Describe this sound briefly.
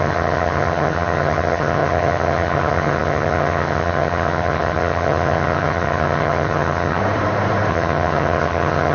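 Milling machine running steadily, its gear cutter cutting a tooth into a brass wheel blank, with a steady low motor hum under the cutting noise.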